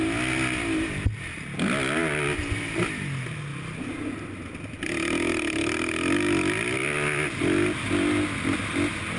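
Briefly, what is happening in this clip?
Motocross dirt bike engine revving up and dropping back again and again as the bike accelerates and slows over the track.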